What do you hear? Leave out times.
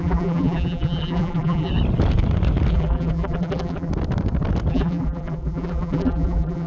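Wind buffeting the microphone over steady road and engine noise from a moving vehicle.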